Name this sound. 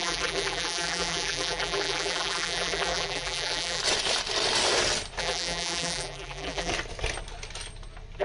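packaging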